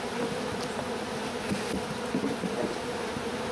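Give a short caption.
Steady hum of many honeybees flying around an opened hive, with a few faint knocks.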